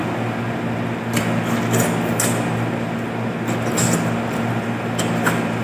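Eating by hand from a glass bowl: a handful of light clicks and smacks from fingers working the rice and fish and from chewing, over a steady low hum.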